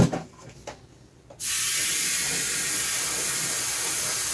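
Airbrush spraying: a steady hiss of air and paint starts about one and a half seconds in, stops briefly near the end, then starts again. Before it come a few short knocks of handling.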